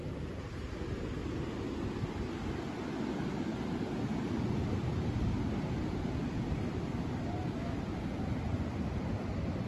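Ocean surf breaking and washing up the beach, a steady roar that swells a little midway, with wind rumbling on the microphone.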